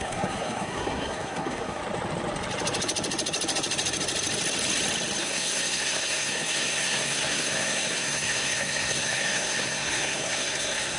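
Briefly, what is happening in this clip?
Wood lathe running while a long boring bar hollows out the inside of a wooden vase, the cutter steadily shearing off shavings.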